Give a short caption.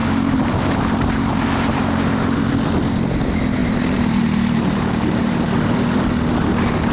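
Briggs & Stratton LO206 single-cylinder four-stroke kart engine running hard, heard close from onboard. Its pitch falls and climbs back several times as the kart slows for corners and accelerates out.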